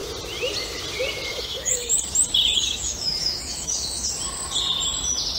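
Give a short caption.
Several wild birds singing faintly: a scatter of high chirps and short trills.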